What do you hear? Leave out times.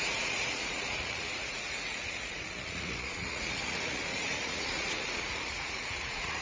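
Steady wash of sea surf on the shore, with wind buffeting the microphone as an uneven low rumble.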